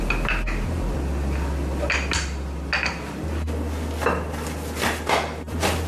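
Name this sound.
rolling pin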